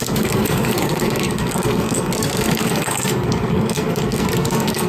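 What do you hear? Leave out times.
Kitchen food-prep sounds.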